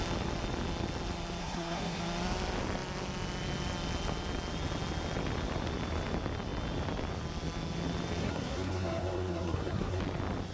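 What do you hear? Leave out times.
DJI Phantom 2 quadcopter's motors and propellers running in flight, picked up by the GoPro mounted on it: a steady buzz made of several pitched tones that shift up and down as the throttle changes, with a thin high whine above.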